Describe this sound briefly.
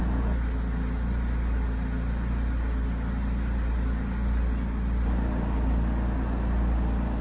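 A steady low mechanical hum over a deep rumble.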